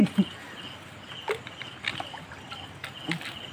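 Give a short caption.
Hands digging and splashing in shallow water and mud at a mud crab burrow: scattered small splashes and scrapes.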